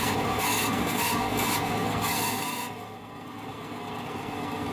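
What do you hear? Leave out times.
Band saw running with a steady motor hum as its blade cuts a wooden hat block, giving a rasping sound during the cuts.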